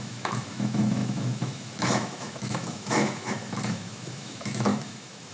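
A handful of faint, separate computer mouse clicks with quiet room tone between them.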